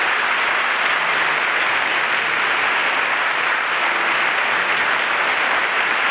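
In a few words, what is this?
applause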